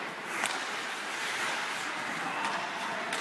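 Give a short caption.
Ice skate blades scraping and carving on rink ice, a steady hiss.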